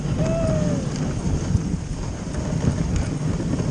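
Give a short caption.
Wind buffeting the microphone of a moving dog sled as it runs over snow behind the team.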